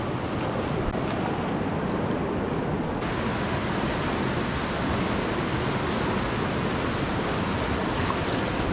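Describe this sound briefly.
Rushing mountain river water, a steady loud wash of noise.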